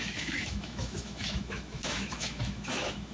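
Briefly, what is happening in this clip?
Knife twisted back and forth in the split of dry, three-month-old river cane, making faint, irregular cracks and scrapes.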